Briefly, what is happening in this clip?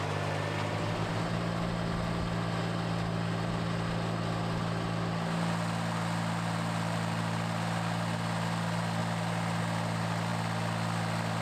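Yanmar FX175 compact tractor's diesel engine running steadily while driving a rear rotary tiller.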